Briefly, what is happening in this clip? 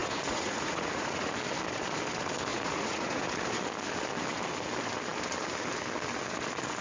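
Steady rain falling on wet stone paving and garden plants, an even patter of many drops.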